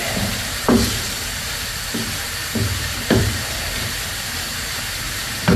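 Chopped vegetables dusted with flour frying in a nonstick wok: a steady sizzle while a wooden spatula stirs, with occasional taps against the pan and a louder cluster of knocks near the end. The flour is being browned into a vegetable roux.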